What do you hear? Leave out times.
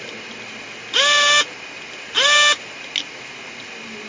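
Electric desoldering gun's vacuum pump switched on in short bursts while solder is sucked from the board's joints.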